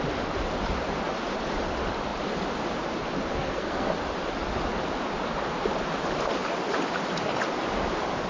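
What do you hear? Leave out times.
Creek current rushing steadily over a shallow riffle.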